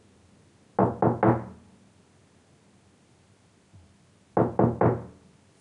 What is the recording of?
Knock on Door 2
Knock on door
door, knocks